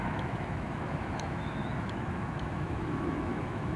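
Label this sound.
jet aircraft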